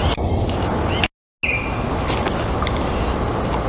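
Birds chirping in the background over a steady low outdoor rumble, with a few faint clicks from a spoon stirring thick cookie dough in a bowl. The sound drops out completely for a moment about a second in.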